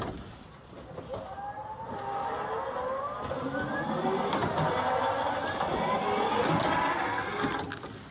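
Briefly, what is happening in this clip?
Electric stair-climbing hand truck carrying a washing machine down steps: its motor whines with a pitch that slides up and down, crossed by a few knocks.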